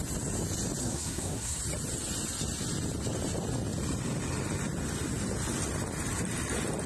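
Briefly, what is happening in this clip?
Steady wind noise buffeting the microphone of a phone carried on a moving vehicle, with a low rumble of vehicle and road noise underneath.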